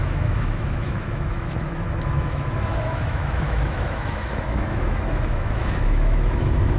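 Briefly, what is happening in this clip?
A car driving slowly in town traffic: a steady low rumble of engine and tyre noise.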